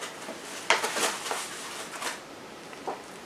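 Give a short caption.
Cornmeal poured from a paper bag into a measuring cup. The bag rustles.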